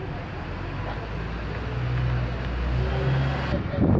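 A vehicle engine running as a low, steady hum over general outdoor noise, growing louder through the second half and cutting off abruptly near the end.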